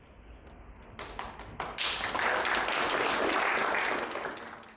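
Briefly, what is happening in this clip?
A small audience applauding.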